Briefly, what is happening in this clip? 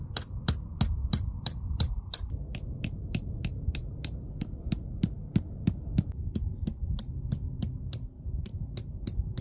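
Tent stakes being tapped into stony ground.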